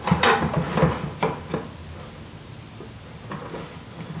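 Soft knocks and rubbing from handling a plastic 5-gallon bucket and a tape measure as the bucket is turned on a metal counter. There are several in the first two seconds, then a quieter stretch with a couple more near the end.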